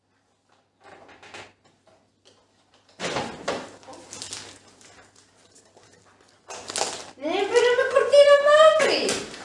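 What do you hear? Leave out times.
A long cardboard curtain-rod box being opened and unpacked on a table: scattered knocks, thunks and rustles with quiet gaps between them.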